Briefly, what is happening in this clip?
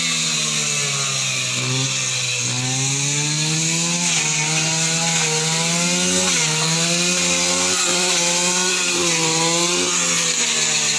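Petrol brush cutter engine running near full throttle while its blade cuts through grass, weeds and leafy brush.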